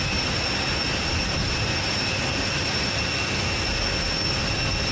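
Turbine of a parked jet aircraft running on the apron: a steady high whine over an even rushing noise.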